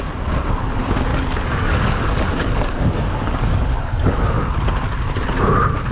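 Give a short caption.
Rushing noise and rattling knocks of a bike being ridden down a rough enduro trail, the loudness rising and falling with many sharp knocks.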